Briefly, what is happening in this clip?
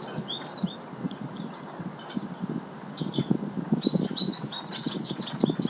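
Small songbirds chirping in two bouts of quick, short, high chirps, with soft low thumps underneath.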